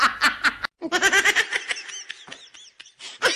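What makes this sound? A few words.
laughter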